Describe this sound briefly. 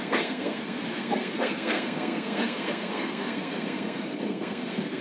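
A passenger train running along the track, heard from aboard: a steady rumble of wheels on rail, with occasional clacks.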